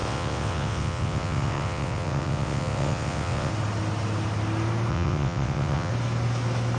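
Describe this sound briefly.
Ready-mix concrete truck's diesel engine running steadily at raised speed while wet concrete is discharged down its chute.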